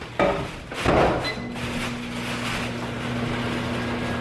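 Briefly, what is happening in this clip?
Plastic container and chocolate pieces being handled, with scattered clicks and knocks.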